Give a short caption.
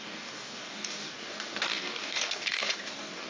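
Abalone shells clattering and clinking against one another and a plastic tray as they are scraped off with a knife.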